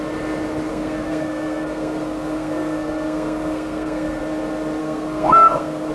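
Steady hum from the powered 6040 CNC router during a Z-height touch-off. About five and a half seconds in, the Z-axis stepper motor gives a brief whine that rises in pitch, holds and cuts off as the spindle quickly retracts from the tool setter.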